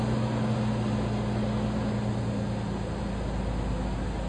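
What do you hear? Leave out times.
Semi-truck's diesel engine running under load while reversing the tractor-trailer.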